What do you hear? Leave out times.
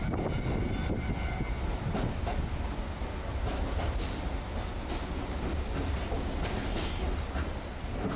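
Cabin noise of a Konan Railway electric train under way: a steady rumble from the running gear, with scattered clacks of the wheels over rail joints.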